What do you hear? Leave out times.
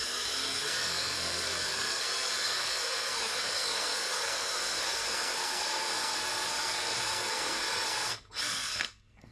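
DeWalt cordless drill with a step bit drilling a hole through a motorcycle side cover.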